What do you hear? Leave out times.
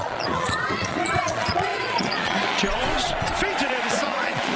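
Basketball bouncing on a hardwood court, short knocks amid the steady noise and voices of an arena crowd.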